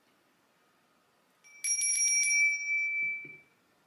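A small bell rung in a quick run of about five strikes a little under two seconds in, then ringing out on one high, clear tone that fades over about a second and a half. Two soft low knocks sound as the ring dies away.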